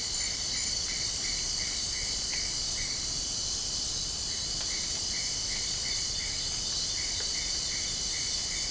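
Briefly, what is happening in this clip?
Night forest insect chorus of crickets and katydids: a steady, dense high-pitched trilling.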